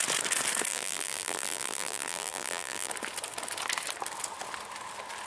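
Quick crunching footfalls of a dog running on a fine gravel path, growing fainter as it gets farther away, with a couple of sharper clicks about three and a half seconds in.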